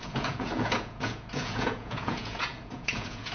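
Cardboard box being opened by hand: tape pulled off and flaps folded back, with irregular crackling and rustling of cardboard and packing material.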